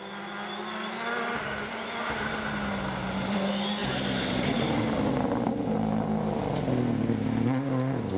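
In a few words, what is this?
rally car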